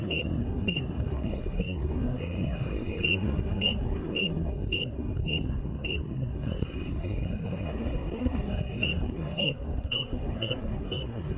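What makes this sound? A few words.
variometer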